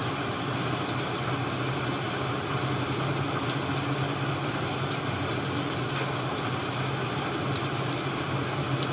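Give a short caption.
Ambient crackling-firewood and rain ASMR sound: a steady hiss with scattered sharp crackles.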